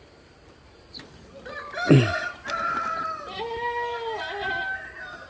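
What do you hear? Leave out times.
Rooster crowing.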